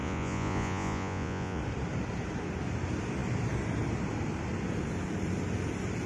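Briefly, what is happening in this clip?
Steady road traffic noise, with a Scania K410IB double-decker coach driving away among it.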